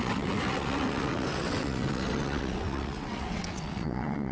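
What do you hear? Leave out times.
Heavy fire-truck engines running as the trucks pull away.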